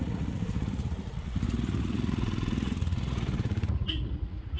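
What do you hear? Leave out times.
Motorcycles running as they ride along, with wind noise on the microphone.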